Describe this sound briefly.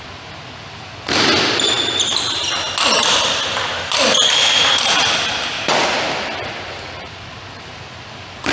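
Table tennis rallies: quick, sharp clicks of the ball off rackets and table, mixed with high squeaks of players' shoes on the court floor, echoing in a large hall. There are three rallies.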